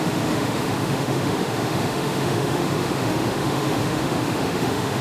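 Motorboat running at speed: a steady loud rush of engine noise and churning wake water.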